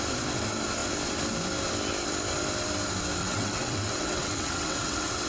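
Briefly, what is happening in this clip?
Samsung WW80J5555FWEU front-loading washing machine running on a Delicates 40°C wash: a steady whirring with faint high tones over it.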